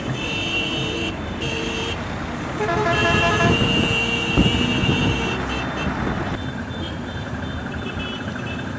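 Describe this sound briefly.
Road traffic with passing minibuses, auto-rickshaws and cars, and car horns honking repeatedly, typical of a wedding motorcade.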